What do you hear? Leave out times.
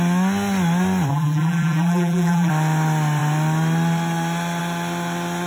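Chainsaw mounted in an Alaskan chainsaw mill running at full throttle while ripping a log lengthwise into a slab, its pitch wavering under the load of the cut.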